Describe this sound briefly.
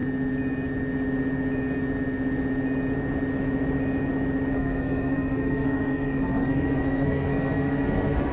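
RC model airplane's motor and propeller droning at steady speed, heard from a camera on board the plane, with air rushing past.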